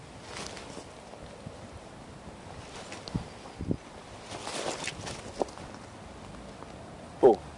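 Rustling from clothing and the handheld camera being moved, in two brief swells about half a second in and about five seconds in, with a few faint knocks between.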